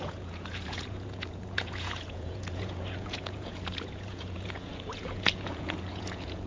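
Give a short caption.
Water lapping and slapping against a small boat at sea, with scattered light knocks, over a steady low motor hum.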